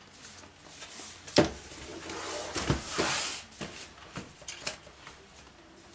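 A cardboard graphics-card box being handled: a sharp knock about one and a half seconds in, another knock near the three-second mark, a brief brushing hiss of cardboard rubbing, then a few light taps.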